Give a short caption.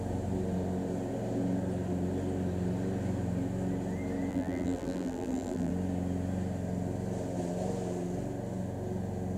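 A motor or engine running steadily with a low hum.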